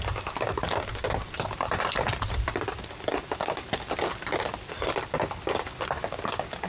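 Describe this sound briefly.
Two Pomeranians eating from stainless-steel bowls: a busy, irregular run of small crunches and clicks as they chew and their muzzles knock against the metal bowls.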